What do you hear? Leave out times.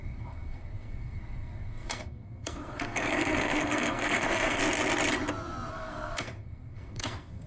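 Telephone answering machine being worked.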